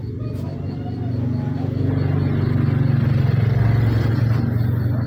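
Low engine rumble of a passing road vehicle, building to its loudest about three and a half seconds in and then fading away.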